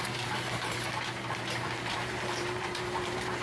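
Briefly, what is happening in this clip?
Belt-driven wrought iron line shaft with cast iron pulleys running under electric motor power: a steady hum with a rapid, uneven ticking from the turning shafting and belts.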